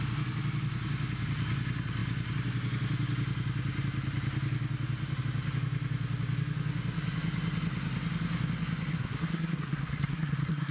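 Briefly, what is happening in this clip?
A 2016 Triumph Thruxton R's 1200cc liquid-cooled parallel-twin engine, just started, idling steadily.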